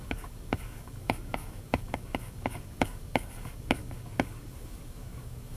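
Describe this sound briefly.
Apple Pencil tip tapping and sliding on an iPad's glass screen while handwriting characters.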